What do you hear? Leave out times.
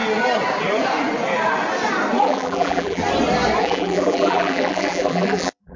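Several people talking at once, overlapping chatter in a large hall.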